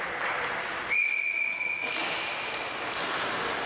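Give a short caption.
Ice hockey game noise in a rink: steady crowd and play noise.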